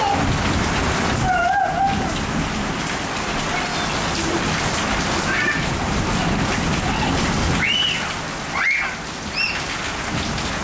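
Heavy rain pouring onto wet paving, a steady hiss, with a few short high-pitched squeals over it, most around a second in and in the last few seconds.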